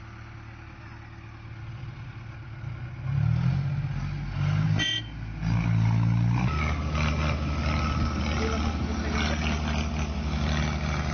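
Mahindra tractor's diesel engine working under load as it pulls a trailer of sugarcane, getting louder as it approaches from about a third of the way in, with a change in engine note about halfway.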